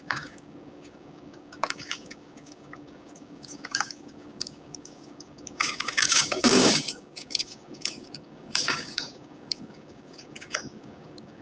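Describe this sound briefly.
Thin aluminum sheet cut from a soda can being bent and folded by hand against a steel ruler: scattered crinkles and light metallic clicks.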